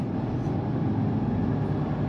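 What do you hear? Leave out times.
Mercedes-Benz Citaro C2 city bus's OM936 7.7-litre six-cylinder diesel running as the bus drives, a steady low rumble.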